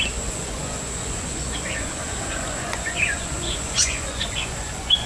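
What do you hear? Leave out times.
Red-whiskered bulbul singing short phrases of a few quick chirpy notes.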